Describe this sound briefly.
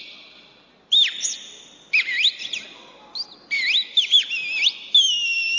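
High, bird-like whistled calls: clusters of short chirps and quick rising and falling glides, repeating with brief pauses.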